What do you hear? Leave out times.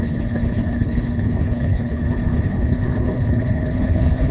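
Yamaha RXZ's 135 cc two-stroke single engine running flat out at high speed on the highway, its pitch climbing slowly as it gains speed, with heavy wind rush over the microphone.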